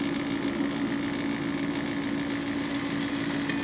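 Steady buzzing hum with hiss, one pitch held throughout, playing through a TV speaker at the start of an old film-era commercial.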